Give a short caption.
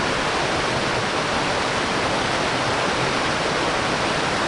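Waterfall pouring down a rock face: a steady, even rush of water.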